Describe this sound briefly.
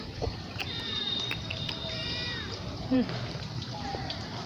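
A small cat meowing repeatedly, about four meows.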